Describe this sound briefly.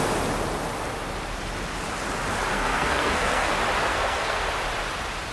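Ocean waves washing in: two slow swells of surf noise that rise and fade.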